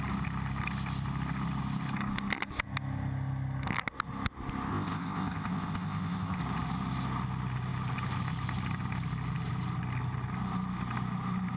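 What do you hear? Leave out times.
Jet boat engine running steadily under way on the river.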